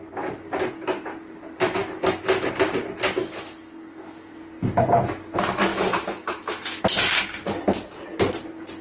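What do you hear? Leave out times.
Irregular clicks, taps and clatter of small screws and plastic parts being handled on a wooden workbench while an embroidery machine is taken apart with a screwdriver, with one sharper knock late on. A steady hum runs underneath.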